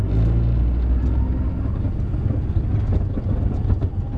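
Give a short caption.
2005 Honda Element 4x4 pulling away from a stop, heard low by the floor.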